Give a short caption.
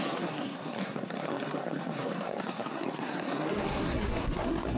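Horses' hooves clopping irregularly on a rocky trail at a walk.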